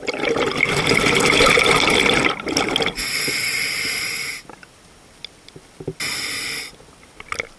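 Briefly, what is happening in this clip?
Scuba diver's exhaled breath bubbling out of the regulator underwater.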